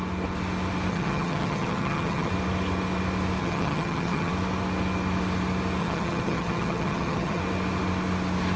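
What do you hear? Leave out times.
Large circular sawmill running steadily with a constant machine hum.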